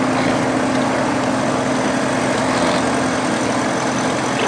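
Allis-Chalmers Model G tractor's small four-cylinder gasoline engine running steadily as the tractor drives past at low speed. Near the end the engine note turns to a quicker, pulsing beat.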